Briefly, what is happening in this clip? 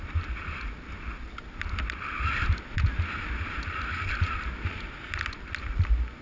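Skis hissing and scraping through deep powder snow, with wind rumbling on the camera microphone and frequent sharp knocks throughout.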